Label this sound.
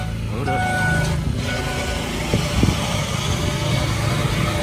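car chime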